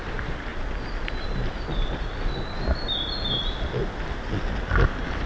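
Wild boars at a feeding site: a brief, loud boar call right at the start, then a bird singing thin, high whistles in the middle, and two short grunt-like sounds near the end, over a steady outdoor background.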